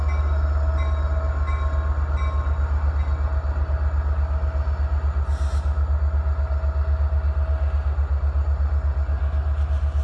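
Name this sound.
freight train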